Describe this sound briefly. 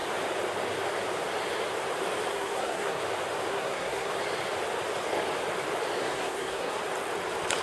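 River current rushing steadily, an even hiss of flowing water.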